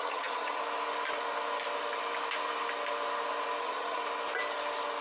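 Light clicks and taps of small metal folding-knife parts (titanium handle slabs, blade, screws) being handled and set down on the work surface, the sharpest about four and a half seconds in, over a steady shop hum.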